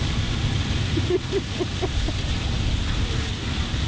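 Steady outdoor background noise: a fluttering low rumble under a constant high hiss, with a few faint short tones between about one and two and a half seconds in.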